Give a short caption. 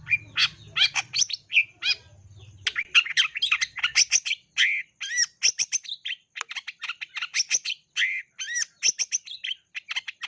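Long-tailed shrike (cendet) singing: a long, fast run of scratchy chattering notes, full of phrases mimicked from other birds.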